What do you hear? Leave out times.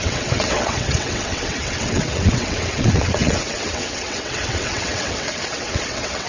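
Kalmi saag and fish-head curry cooking in a pan: a steady sizzle and bubbling, with a few sharp clicks as it is stirred.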